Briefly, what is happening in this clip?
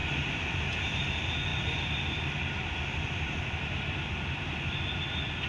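Diesel locomotive engine running as the locomotive moves slowly along the platform.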